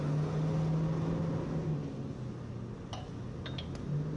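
A steady low machine hum that swells about half a second in and again near the end, with a few light metallic clinks between three and four seconds in as hydraulic hoses and their fittings are handled against a steel front-hitch frame.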